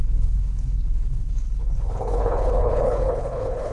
Antalieptė, Lithuania, in the well
some well at pumping station. I have managed to put my microphones into it...